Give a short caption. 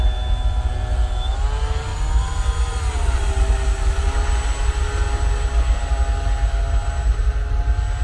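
Motor and propeller of a radio-controlled paramotor (model paraglider) running in flight, a pitched hum whose pitch rises and falls in several slow glides as the throttle changes, with a steady low rumble underneath.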